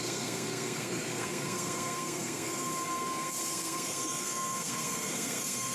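Automatic tunnel car wash running: water spray and wash equipment make a steady rushing noise with a thin steady whine over it, and sharper hisses of spray come a few times.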